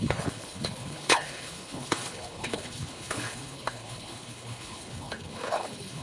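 Metal spoon stirring chicken curry in a metal cooking pot, scraping and clinking against the pot at irregular moments, over a steady sizzle of the curry frying.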